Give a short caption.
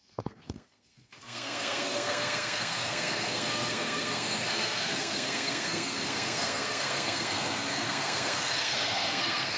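A few light clicks.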